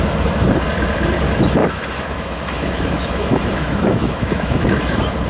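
Slow-moving freight train of diesel locomotives and loaded flatcars: a steady low rumble broken by irregular clicks and knocks from the wheels on the rails.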